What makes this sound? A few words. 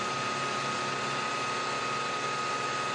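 milling machine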